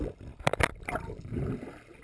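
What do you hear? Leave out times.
Water sloshing and gurgling around an underwater camera near the surface.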